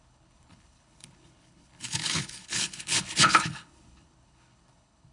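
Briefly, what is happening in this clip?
Kitchen knife slicing through a raw onion on a wooden cutting board, the blade crunching through the layers in several loud bursts. Later come lighter taps and rubbing as the onion rings are handled on the board.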